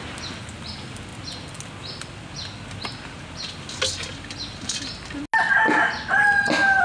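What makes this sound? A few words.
rooster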